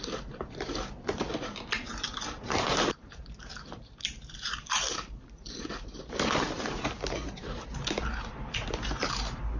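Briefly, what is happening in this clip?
Potato chips being bitten and chewed: several sharp, loud crunches at irregular intervals, with softer chewing between them.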